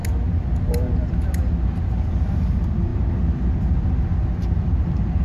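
Steady low rumble of a vehicle engine running close by, with a few sharp clicks in the first two seconds.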